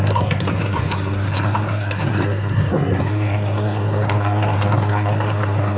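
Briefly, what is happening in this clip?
Komatsu bulldozer's diesel engine running steadily, with a thin steady whine above the engine note and scattered light clanks.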